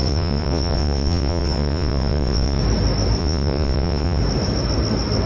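Outdoor night-time city ambience: a steady low rumble with a continuous high-pitched tone held on one pitch over it.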